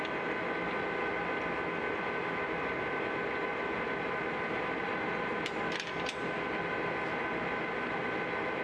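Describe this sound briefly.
TOS SUS 63 geared-head lathe running, its headstock gears whining in a dense set of steady tones.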